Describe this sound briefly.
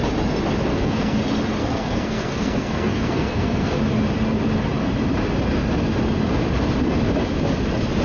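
Freight train's gondola cars rolling past, a steady loud rumble of steel wheels on rail with a running clickety-clack over the rail joints.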